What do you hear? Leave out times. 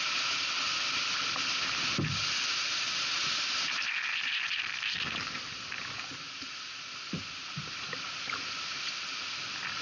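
Kayak being paddled through floodwater: water splashing and dripping from the paddle.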